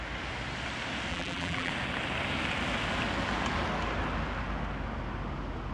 Soundscapes > Urban
Car driving by recorded in an urban area.
car, traffic, vehicle